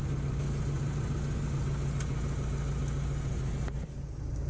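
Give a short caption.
Light aircraft's piston engine and propeller running at low taxi power, heard from inside the cockpit as a steady low drone.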